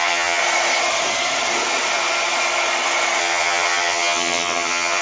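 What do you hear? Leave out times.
Handheld hair dryer switched on and running steadily, its motor hum constant under the rush of air as it blows wet acrylic paint across the board in a Dutch pour.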